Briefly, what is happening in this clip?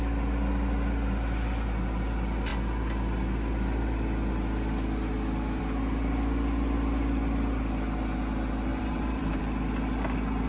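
Bobcat E10 mini excavator's small diesel engine running steadily.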